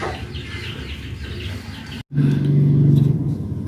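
Birds chirping in the background. About two seconds in the sound cuts out briefly, and then a loud, steady low hum lasts for about a second.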